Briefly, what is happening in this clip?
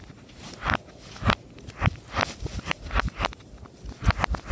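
Silicone pop-it fidget toy bubbles being pressed through one at a time, each giving a sharp pop.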